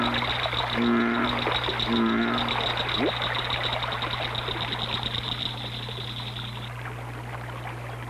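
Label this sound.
frog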